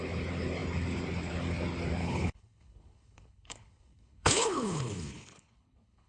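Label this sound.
pneumatic wrench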